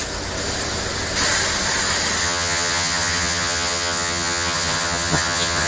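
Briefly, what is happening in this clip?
Paint spray gun hissing steadily as it sprays paint.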